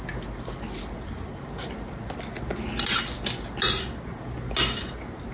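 Close-up chewing of food, with three sharp clinks of a metal spoon against a ceramic plate in the second half.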